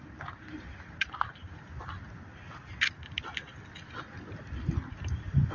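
Footsteps crunching on a gravel path, irregular and sharp, with a brief low rumble of wind on the microphone about four and a half seconds in.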